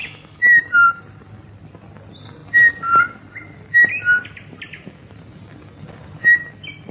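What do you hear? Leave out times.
Birds calling: a series of short, clear whistled notes.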